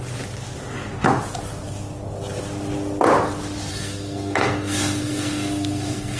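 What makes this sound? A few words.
box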